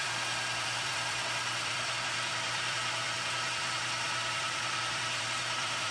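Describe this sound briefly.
Metal lathe running steadily, with a constant hum and whine.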